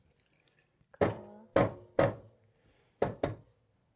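Espresso portafilter knocked against a knock box bar to dump the spent coffee puck after a shot: three heavy knocks, then two more about a second later.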